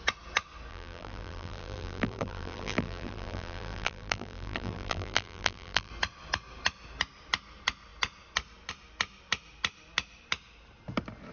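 Hammer tapping a small screwdriver into the round black plug on a BMW N55 engine to work the plug out. A few sharp metallic taps come near the start, then a steady run of about three taps a second from about three and a half seconds in until near the end.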